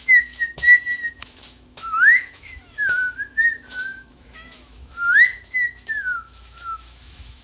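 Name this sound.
human whistling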